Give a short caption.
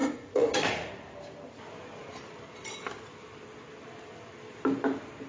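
A metal spoon stirring and scraping in an aluminium saucepan, with many short knocks against the pot.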